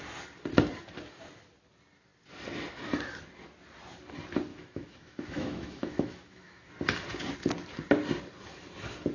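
Handling noises from an artificial flower tree and its plastic pot: rustling of the plastic blossoms and a run of sharp clicks and light knocks as it is moved and worked on, with a short pause about one and a half seconds in.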